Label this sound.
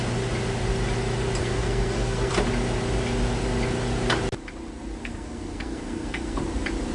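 fume hood fan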